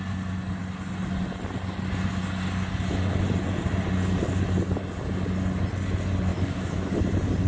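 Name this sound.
combine harvester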